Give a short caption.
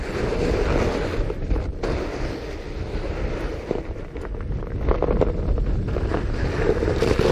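Wind rushing over the camera microphone as a fat bike rolls down a snowy trail, mixed with the rumble and crunch of its 4.5-inch tires on snow.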